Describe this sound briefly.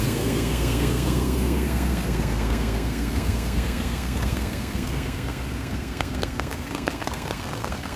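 Rain falling steadily while road traffic passes.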